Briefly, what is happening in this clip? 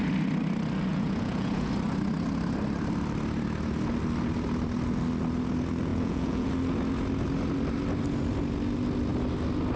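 Racing go-kart engine running hard at race pace, heard from on board.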